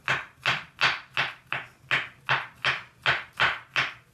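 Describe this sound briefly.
Kitchen knife chopping a bar of Lush Rainbow Fun into small pieces against a wooden cutting board.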